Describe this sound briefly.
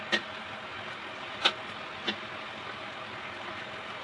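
Pork ribs frying in oil in a steel wok, with a steady sizzle.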